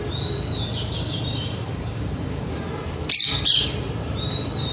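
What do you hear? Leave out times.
Green parakeet squawking.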